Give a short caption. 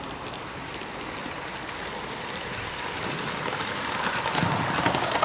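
A small 16mm-scale live-steam model locomotive hissing and chuffing as it runs with its carriages.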